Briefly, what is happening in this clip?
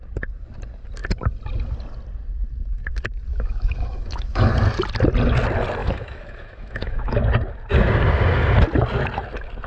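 Shallow sea water sloshing and gurgling around a half-submerged camera.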